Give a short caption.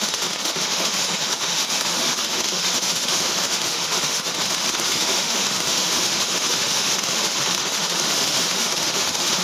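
Heavy downpour with hail pelting the car's roof and windshield, a dense steady patter of countless small impacts heard from inside the car.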